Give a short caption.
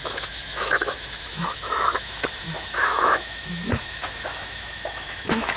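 A ripe palm fruit torn open and eaten by hand: scuffing and tearing of the fibrous flesh, sucking and biting.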